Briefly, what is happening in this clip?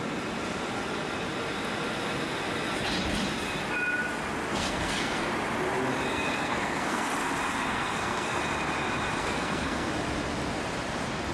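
Low-floor articulated tram running past close by on wet street track.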